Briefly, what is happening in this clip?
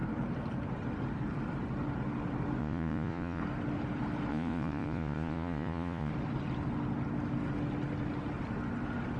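Steady machinery hum from a large ro-ro car carrier: a low drone carrying a few steady tones that come and go slightly, with no sudden events.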